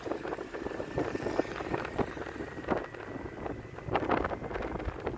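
Wind buffeting the microphone on a moving motorbike, with the motorbike's engine and road noise underneath in uneven gusts.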